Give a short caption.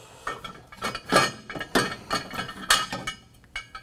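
Stock exhaust of a Can-Am Maverick 1000 being pulled out by hand, its metal pipe and catalytic converter clinking and knocking against the chassis frame.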